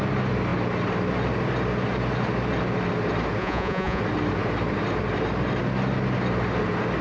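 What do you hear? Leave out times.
Diesel engines of several heavy farm tractors running under load through deep mud, with a continuous mechanical drone.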